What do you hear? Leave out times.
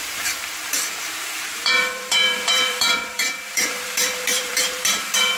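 A metal spoon stirring vegetables in a metal kadai over a faint frying sizzle. The spoon knocks against the pan, which rings briefly with each knock.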